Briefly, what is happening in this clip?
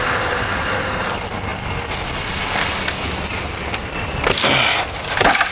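Tree branches and brush being cut and broken.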